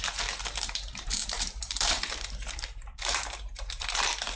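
Foil wrapper of a Pokémon trading-card booster pack crinkling and tearing as it is ripped open by hand, a dense run of crackles.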